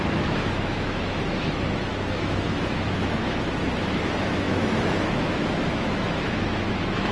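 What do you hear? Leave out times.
Ferry under way: a steady rush of water along the hull and wind buffeting the microphone, over a low, even engine hum.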